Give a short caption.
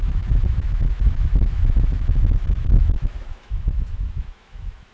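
Wind from two electric fans on high buffeting a clip-on lavalier microphone: a loud, gusty low rumble of wind noise on the mic.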